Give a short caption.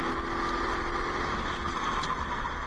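Go-kart engine at racing speed, heard from onboard, its pitch climbing along the straights and dropping back for the corners, over a heavy low rumble.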